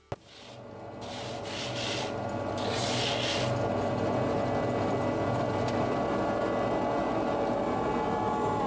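Homemade grit-coated wooden buffing wheel running with a dried sheepskin pressed against it, the grit rasping the hard, crusty layer off the back of the skin to return it to soft suede. A sharp click comes about half a second in; the rasp and the steady hum then build over a few seconds and hold. Near the end the hum falls in pitch as the wheel slows.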